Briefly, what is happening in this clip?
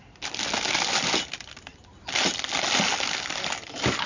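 Plastic-wrapped items and packaging in a cardboard box crinkling as a baby's hand grabs and pulls at them, in two stretches.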